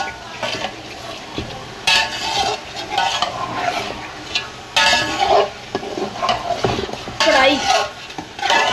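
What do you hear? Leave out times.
Chicken pieces frying in ghee in a steel pot, stirred with a slotted metal spatula: the spatula scrapes and clinks against the pot over a steady sizzle.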